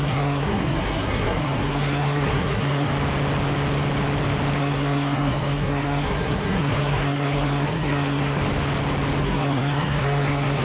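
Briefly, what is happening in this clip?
Gyroplane engine and propeller running steadily at low power, one even unchanging note.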